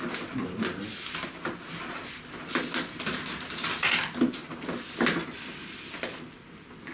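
Cardboard box being opened and handled by hand, with its flaps pulled open: scattered, irregular scrapes, rustles and taps.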